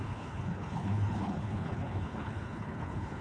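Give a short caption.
London Underground Jubilee line train (1996 Stock) running on open track, heard from inside the carriage: a steady rumble of wheels on rail.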